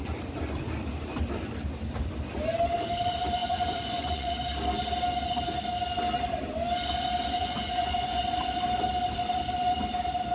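Narrow-gauge steam locomotive's whistle sounding one long, steady blast, starting about two and a half seconds in and lasting some eight seconds, with a brief dip in pitch near the middle. Under it, the steady rumble and clatter of the coaches running on the track.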